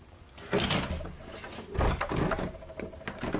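Interior door being opened by its knob: a sharp click about half a second in and a louder knock about one and a half seconds in, then handling clatter.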